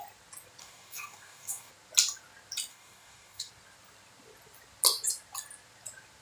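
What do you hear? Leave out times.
Close-up eating sounds of sweet martabak: small wet mouth clicks and smacks of chewing, scattered through.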